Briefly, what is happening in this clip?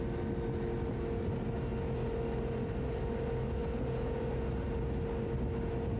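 FriendshipBoat water taxi's engine running steadily underway.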